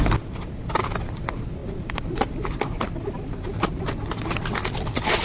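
Hobby knife slitting packing tape on a small cardboard box: faint scratching and scattered light clicks, with two sharper clicks about three and four seconds in.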